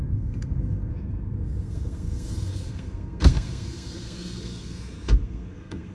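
A car's electric power window motor whirring in two runs, each of about one and a half seconds and each ending in a thump at the stop, over the car's low engine and road rumble.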